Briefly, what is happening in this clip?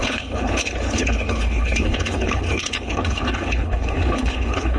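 In-cabin sound of a Mitsubishi Lancer Evo rally car driven flat out on a gravel stage. Its turbocharged four-cylinder engine revs up again and again through the gears over a constant clatter of stones striking the underbody and the stripped cabin rattling.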